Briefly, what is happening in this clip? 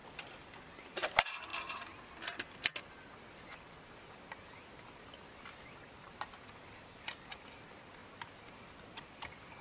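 Plastic clicks and clatter as a battery camping lantern is handled and its battery cover opened.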